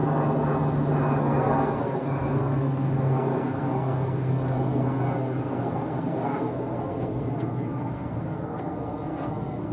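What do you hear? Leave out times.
Propeller airplane engine droning as it flies over.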